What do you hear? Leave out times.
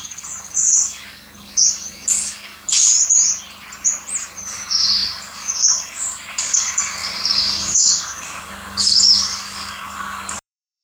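Small birds chirping.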